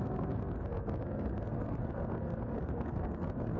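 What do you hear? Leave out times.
Wind rushing over the action camera's microphone, mixed with the motorcycle's engine and tyre noise while riding at speed, a loud, steady, low rumble.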